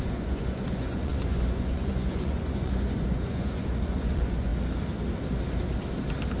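Steady low outdoor background rumble, with a few faint short clicks near the end as the plastic contactor and its wires are handled.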